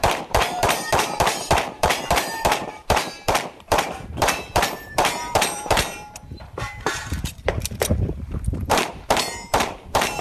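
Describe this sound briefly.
Rapid strings of shots from a 9mm major 2011 competition pistol, each hit answered by the clang and ring of steel targets.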